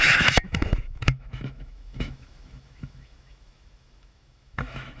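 Camera being handled and moved in its waterproof housing: a loud rubbing scrape, then a string of knocks and taps fading out over the next two seconds, and another short scrape near the end.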